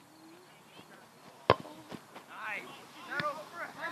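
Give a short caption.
Scattered distant shouting of players and spectators at a youth soccer match.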